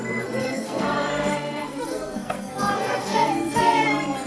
Hasenheide, Kreuzberg, Berlin - kindergarden celebration
late St.Martin celebration in a multi-cultural kindergarden in Berlin Kreuzberg.
30 November, 18:00